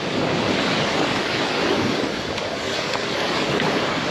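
Surf washing onto a sandy beach, a steady rushing hiss, with wind on the microphone.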